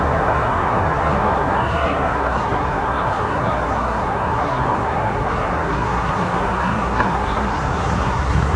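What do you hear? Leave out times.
Steady outdoor ambience: a low rumble of distant traffic, with faint, scattered bird chirps.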